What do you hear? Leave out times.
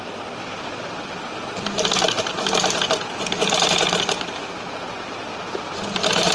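Vintage Singer sewing machine stitching the shoulder seams of a cotton baby shirt in short runs.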